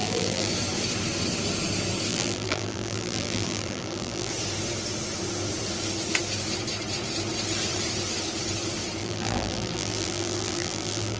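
Chaffoteaux Talia gas combi boiler running: a steady rushing hiss with a constant low hum underneath and a few faint clicks.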